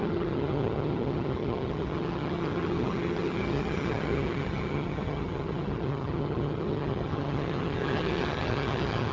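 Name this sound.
jet airliner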